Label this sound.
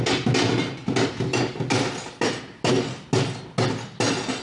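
kayak hull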